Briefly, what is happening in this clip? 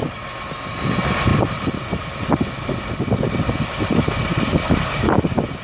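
John Deere 8245R tractor's six-cylinder diesel engine running steadily, with a steady whine above the engine note.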